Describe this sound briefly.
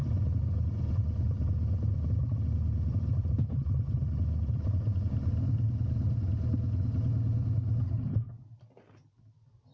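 BMW R1200GS Rallye's boxer-twin engine running as the motorcycle rolls slowly, a steady low rumble with some road and wind noise.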